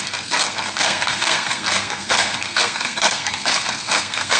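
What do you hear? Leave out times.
Black pepper grinder being twisted over a frying pan.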